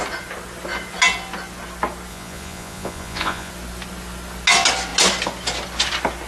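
Kitchen handling sounds as a refrigerator is opened and a plate is taken out: a scatter of light clicks and clinks, with a louder pair of knocks about four seconds in and another knock just before the end.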